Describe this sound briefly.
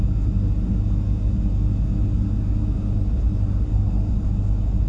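Pesa Elf electric multiple unit running along the line, heard from inside the train.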